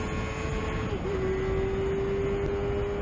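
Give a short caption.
Suzuki GSX-R 750 SRAD's inline-four engine pulling at steady cruise.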